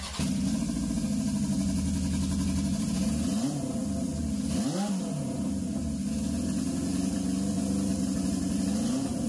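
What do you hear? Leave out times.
Turbocharged Honda CB750 SOHC inline-four engine held at high revs on the two-step launch control. The ignition is pulled back so that it fires late into the turbine to spool the turbo.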